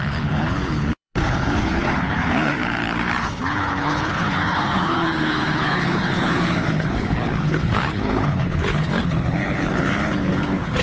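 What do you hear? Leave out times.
Several motocross dirt bikes riding around a track, their engines revving up and down continuously as they accelerate and pass.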